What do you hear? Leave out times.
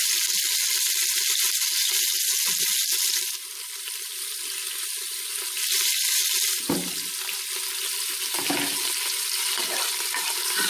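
Chopped onion, green chillies and curry leaves sizzling in hot oil in an electric pressure cooker's pot.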